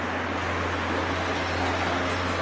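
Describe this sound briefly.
Steady outdoor traffic rumble: an even wash of noise with a constant low hum underneath.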